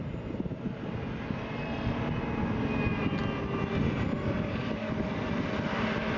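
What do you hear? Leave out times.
Caterpillar Challenger rubber-tracked tractor driving and turning on pavement: its diesel engine runs steadily, with a faint whine over it that shifts a little in pitch.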